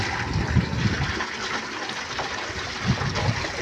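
Water being poured from a bucket into a round livestock water tub: a faint, steady trickle.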